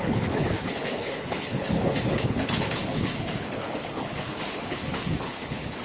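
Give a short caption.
Electric suburban trains running side by side on parallel tracks, heard from an open coach doorway: a steady rumble of wheels with irregular clatter over rail joints.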